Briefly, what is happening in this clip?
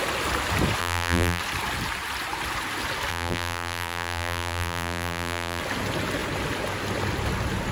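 Storm water gushing up out of a storm drain around a manhole cover held up on the column of water, a dense steady rush.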